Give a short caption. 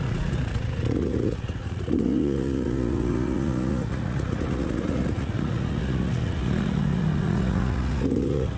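Trail motorbike engine revving up and easing off over and over, its pitch rising in repeated sweeps, over a steady rushing noise.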